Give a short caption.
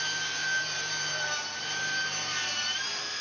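Table saw ripping black locust (robinia) offcuts into narrow strips.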